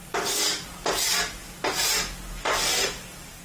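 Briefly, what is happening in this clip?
Chalk drawing straight lines on a blackboard.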